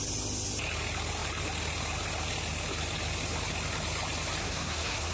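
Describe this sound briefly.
A tractor engine drives a tractor-drawn straw reaper through wheat stubble: a steady low engine drone under an even rushing noise of machine and blown chaff.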